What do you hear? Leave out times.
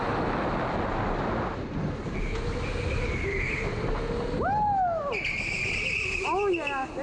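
Electric go-kart driven hard around a tight track, heard from onboard: a steady rushing noise under a motor whine that rises and falls in pitch with speed, and short tire squeals that come again and again through the corners.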